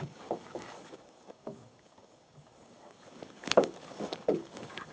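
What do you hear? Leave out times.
Hand-cranked winch on a log hoist ratcheting.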